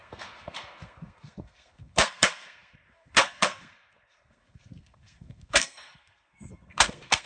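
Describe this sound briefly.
Pistol shots fired during a practical shooting stage, mostly in quick pairs with pauses between positions, about twenty shots in all.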